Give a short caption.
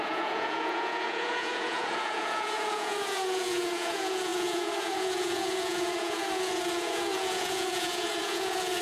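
A field of Formula Renault 3.5 single-seater race cars going by at racing speed, several engines sounding at once. Their pitch keeps gliding and dropping as cars pass one after another.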